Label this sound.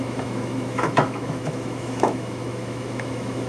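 bookcase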